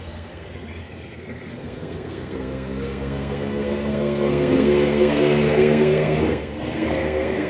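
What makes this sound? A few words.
chainsaw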